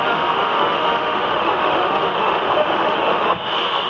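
ZJM 9 riveting machine running steadily, a loud even machine hum and hiss with no separate strikes, dipping briefly about three and a half seconds in.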